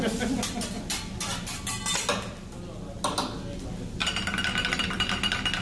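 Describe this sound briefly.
Metal spatula and fork clicking and scraping rapidly on a steel teppanyaki griddle as fried rice is chopped and turned. Later come two stretches of dense metallic rattling with a ringing tone.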